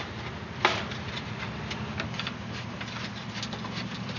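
Scattered clicks and light metallic taps from a screwdriver backing screws out of an old aluminum screen door frame, with one sharp click about half a second in. A steady low hum runs underneath.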